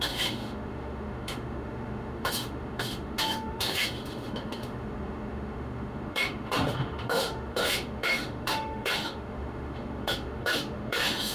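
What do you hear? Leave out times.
Wok spatula scraping and clinking against a wok and a ceramic serving bowl as the stir-fry is scooped out: irregular sharp clinks in quick clusters, a few ringing briefly.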